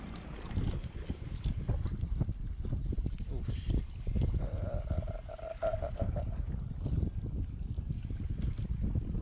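Strong wind buffeting the microphone in gusts, with a brief steady tone lasting about two seconds midway through.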